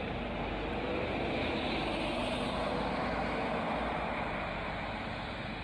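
Setra S 419 UL intercity bus driving past at close range and pulling away, its diesel engine accelerating with a faint rising pitch, the sound slowly receding as it heads off down the road.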